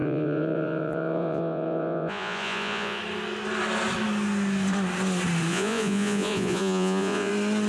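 BMW E30 rally car's engine running hard under load, first as the car drives away, then, after a cut about two seconds in, as it comes past and pulls away. Its note dips and climbs again a few times around the middle, as the throttle is eased and reapplied.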